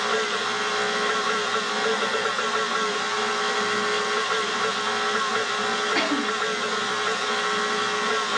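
Electric stand mixer running steadily, its motor giving an even whine as it mixes sourdough bread dough. There is a short knock about five and a half seconds in.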